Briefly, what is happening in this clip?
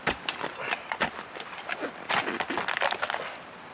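Small shovel chopping and digging into earth.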